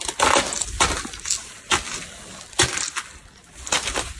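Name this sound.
ice crunching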